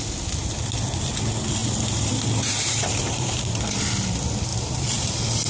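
Steak and sausage kebabs sizzling on a charcoal grill as their fat and juices drip onto the coals: a steady hiss with scattered sharp pops. A brief louder hiss comes about two and a half seconds in.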